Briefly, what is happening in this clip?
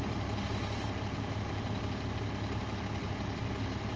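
Caterpillar C13 ACERT diesel engine of a 2009 NABI 416.15 (40-SFW) transit bus, heard from on board, running steadily with no rise or fall in pitch.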